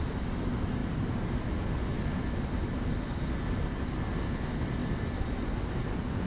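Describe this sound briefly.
Steady rush of wind on the microphone over the steady drone of a KTM Duke motorcycle's engine cruising at highway speed.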